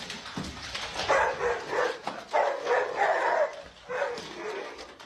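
A dog barking, about four or five separate barks a second or so apart.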